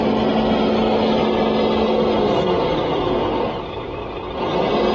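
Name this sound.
RC truck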